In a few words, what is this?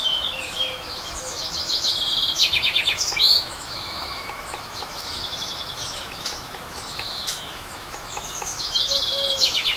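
songbird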